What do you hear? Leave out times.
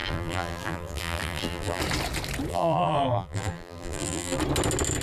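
Anchor chain being hauled up by hand over the bow and piled onto a fibreglass deck, its links clanking and rattling continuously.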